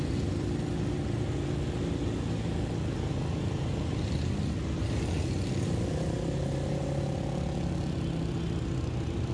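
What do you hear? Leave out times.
Engines of a large group of motorcycles and quad bikes riding slowly together, a steady low drone.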